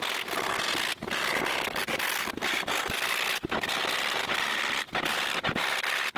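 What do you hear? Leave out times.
Power sanders running as wood is sanded to shape, in short edited clips.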